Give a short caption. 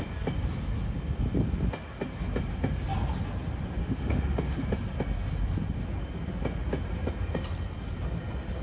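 Freight train's container flat wagons rolling past, with wheels clacking over the rail joints and a steady high-pitched wheel squeal.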